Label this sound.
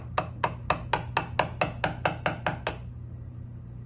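chisel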